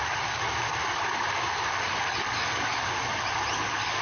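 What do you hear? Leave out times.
Rain-swollen floodwater rushing fast and turbulent through palms and undergrowth, a steady unbroken rush. A steady high-pitched whine runs over it.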